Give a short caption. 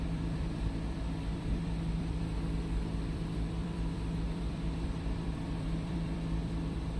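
Steady low machine hum with a constant drone and a low rumble beneath, unchanging throughout.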